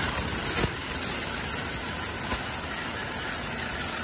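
N700-series Shinkansen passing at speed, about 185 km/h, a steady rush of air and wheel noise as its cars stream by close, with a couple of faint clicks.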